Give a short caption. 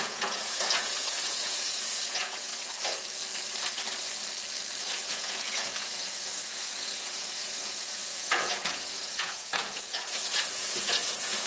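Tap water running and splashing into a stainless steel sink: a steady hiss with scattered short clicks.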